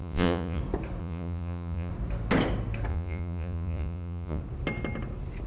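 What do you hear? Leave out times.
Heavy steel Kenter shackle parts and anchor-chain links clinking and knocking together as the shackle is fitted into a link, with a handful of sharp metal knocks.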